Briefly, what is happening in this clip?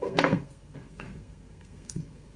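Small kitchen knife cutting through lemon peel and flesh on a plastic cutting board.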